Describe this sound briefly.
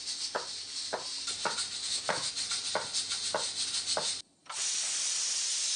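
Stovetop cooking.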